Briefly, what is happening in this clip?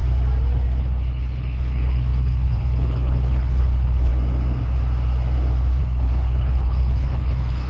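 Small boat's engine running at speed through choppy water, with heavy rushing wind and water spray over the hull and microphone.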